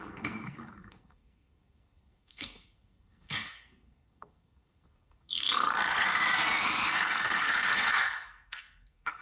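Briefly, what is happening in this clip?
Liquid-filled rubber balloon being squeezed out into a bowl of slime.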